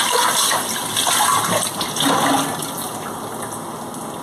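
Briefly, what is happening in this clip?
Tap water running into and splashing off a cooking pot in a stainless-steel sink as it is rinsed and scrubbed.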